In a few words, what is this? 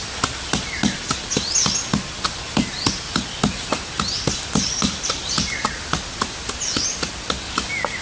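axe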